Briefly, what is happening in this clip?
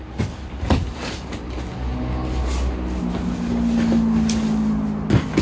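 Knocks and scuffling of two people grappling on foam floor mats, several sharp thumps scattered through.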